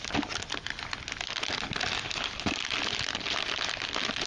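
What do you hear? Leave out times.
Clear plastic zip-top storage bag and the plastic packets inside it crinkling and crackling continuously as they are handled and turned over.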